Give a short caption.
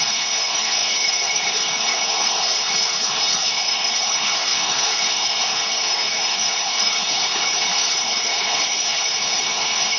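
CF-18 Hornet fighter idling on the ground, its twin General Electric F404 turbofans giving a steady high-pitched whine over a broad hiss.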